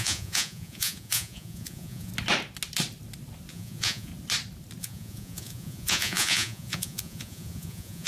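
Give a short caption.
Split logs burning in an open fireplace, crackling with irregular sharp pops, some coming in quick clusters, over a faint low rush of the flames.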